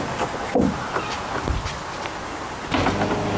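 A canoe tie-down strap knocking and slapping against the canoe's hull and the roof rack as it is thrown over and pulled into place: a few sharp, hollow knocks, the loudest about half a second in. A low, steady hum starts about two and a half seconds in.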